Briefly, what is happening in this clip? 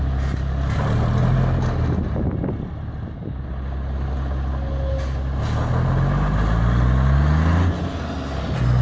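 DAF 95.380 ATi tractor unit's straight-six turbo diesel running as the truck is driven.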